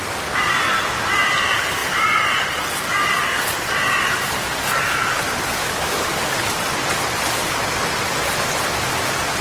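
Birds call repeatedly in short, harsh, pitched calls through the first half, over a steady hiss of water. The calls stop about halfway through and the water hiss carries on alone.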